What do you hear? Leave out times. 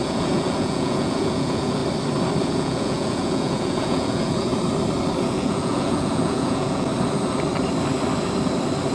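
Handheld gas blowtorch flame roaring steadily as it plays on plastic pens, with one small pop late on.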